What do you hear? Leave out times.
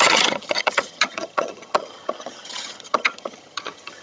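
Irregular clicks, taps and scrapes of a screwdriver working at the plastic shifter linkage pin, picking off what is left of the old, failed shifter cable bushing. A few clicks are louder.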